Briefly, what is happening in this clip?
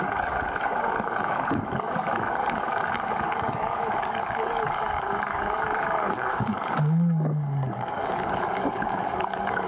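Sound recorded underwater.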